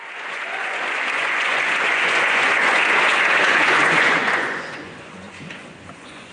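Audience applauding, swelling quickly and dying away about five seconds in, with a few last scattered claps.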